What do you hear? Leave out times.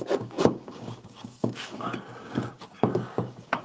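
Snowmobile drive belt being worked off the spread secondary clutch by hand: the rubber belt rubs and scrapes against the metal sheaves, with a string of irregular knocks and clicks.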